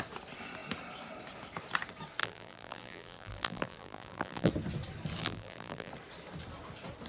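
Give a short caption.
Stickers being peeled from their backing sheet and pressed onto the plastic body of a toy ride-on motorcycle: scattered light clicks, crinkles and taps.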